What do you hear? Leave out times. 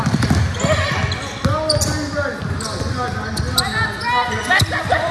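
A basketball being dribbled on a hardwood gym floor, a run of repeated bounces amid players' and spectators' voices.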